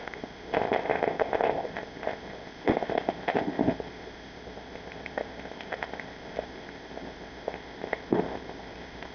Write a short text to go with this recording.
The minuscule life of a pond, recorded with a contact microphone, buried directly into the silt. Small animals are moving, diging, eating.